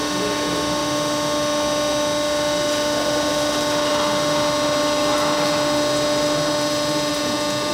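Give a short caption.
Steady machine hum with several fixed tones from the WLK15 shredder's electric and hydraulic drive while its hinged front housing is slowly swung open.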